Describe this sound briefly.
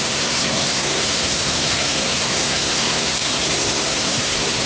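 Heavy rain falling steadily on corrugated metal roofs and wet ground, an even hiss that does not let up.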